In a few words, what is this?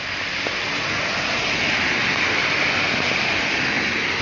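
car road noise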